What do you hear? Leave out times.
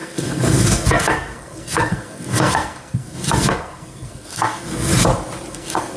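Chef's knife slicing a napa cabbage leaf into strips on a wooden cutting board, each cut ending in a knock of the blade on the board.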